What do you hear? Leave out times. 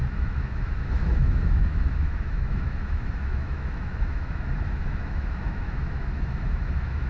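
Running noise of a moving passenger train heard from inside the carriage: a steady low rumble of wheels on the track with a rush of air.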